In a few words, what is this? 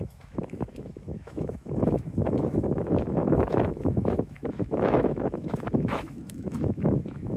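footsteps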